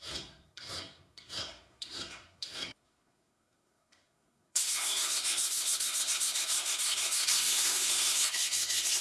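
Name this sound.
sanding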